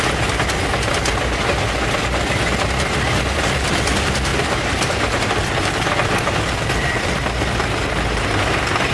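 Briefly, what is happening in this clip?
Wooden roller coaster's PTC train running along its wooden track, a steady, loud rumble and rattle.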